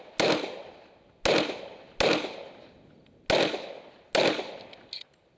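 Springfield Armory TRP 1911 pistol fired six times in three quick pairs, each loud shot trailing off in a long echo. A couple of small clicks follow near the end.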